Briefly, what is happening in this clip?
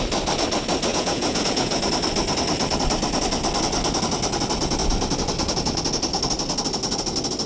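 Aster gauge 1 live-steam model of a class 52 steam locomotive running, its exhaust beating in rapid, even chuffs over a steady hiss of steam.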